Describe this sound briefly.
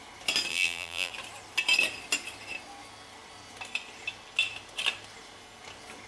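Light clicks and clinks of hard plastic parts knocking together as a chassis crossbar is handled and set between the 3D-printed tank's track assemblies.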